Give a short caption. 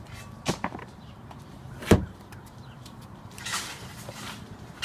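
Hollow plastic clacks from a toy playhouse's small door being handled.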